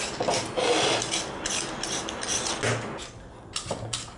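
Knife cutting vegetables on a cutting board: a steady run of short cutting strokes, about three a second, with one sharper knock of the blade on the board near three seconds in, then slower, fainter strokes.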